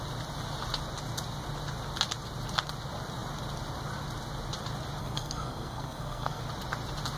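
A burning house fire: a steady rushing noise with scattered sharp pops and cracks from the burning structure, the loudest about two and two and a half seconds in.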